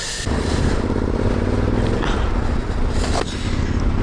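Motorcycle engine running at cruising speed with steady low wind rumble on the microphone. Two short clicks come about two seconds and three and a half seconds in.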